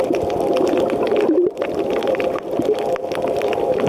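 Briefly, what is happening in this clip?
Underwater sound picked up by a camera on a coral reef: a steady, wavering drone of water noise, peppered with many short, sharp clicks.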